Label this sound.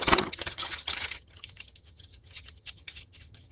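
piping bag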